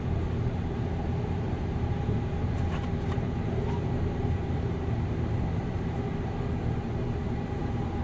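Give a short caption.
Cabin running sound of a JR 189 series motor car on the move: the MT54 traction motors and gears hum at a steady pitch over a continuous wheel and track rumble.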